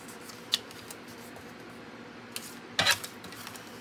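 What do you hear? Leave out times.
White cardstock pieces being handled and set down on a tempered glass craft mat, with a few scattered light taps and clicks.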